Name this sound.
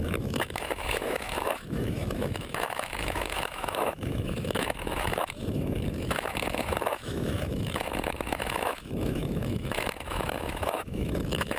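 ice skate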